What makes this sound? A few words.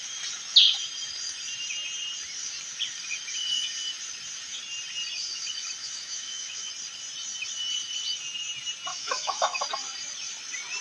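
junglefowl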